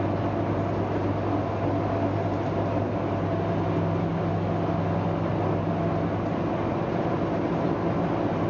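Steady cabin drone of a Scania K310UB city bus under way: an even engine hum over road noise, heard from inside the bus. A slightly higher hum comes in about three and a half seconds in and fades a few seconds later.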